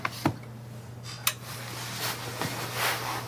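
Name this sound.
room tone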